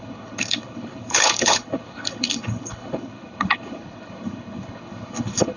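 Pens handled on a desk over paper: two sharp clicks about a second in as one pen is put down and another picked up, then a few smaller taps and scratches of a pen tip writing on paper.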